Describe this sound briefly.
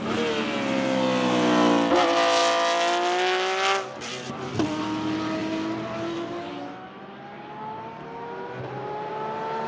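Porsche GT3-class race cars' naturally aspirated flat-six engines, unmuffled, passing the trackside at racing speed.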